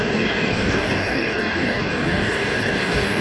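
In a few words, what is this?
passenger train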